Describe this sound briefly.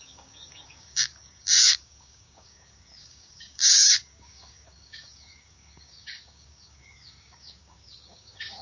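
Short, high-pitched animal calls, repeated about a dozen times at irregular gaps, over a faint steady high-pitched tone.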